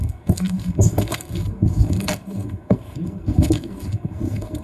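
Homemade white-glue slime being kneaded and pressed by hand on a metal tray, giving irregular sharp sticky clicks and pops.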